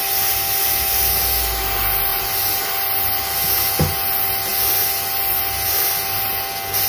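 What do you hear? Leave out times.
Airbrush hissing steadily as it sprays, over the steady hum of its small air compressor.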